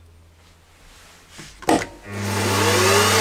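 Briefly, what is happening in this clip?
A few light clicks.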